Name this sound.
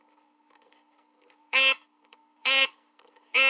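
desoldering gun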